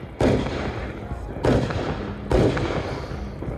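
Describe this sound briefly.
Fireworks display.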